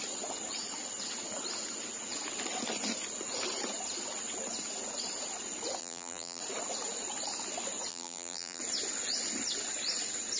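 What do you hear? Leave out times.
River and forest ambience: water flowing and trickling under a steady high-pitched buzz.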